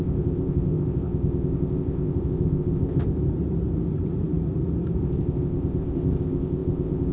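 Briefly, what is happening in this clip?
Steady cabin rumble of an Airbus A321-231 airliner in flight, the drone of its engines and the rush of air past the fuselage, heard from a window seat.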